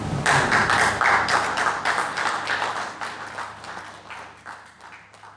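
Audience clapping. It breaks out about half a second in, is loudest at the start, then thins out and fades away.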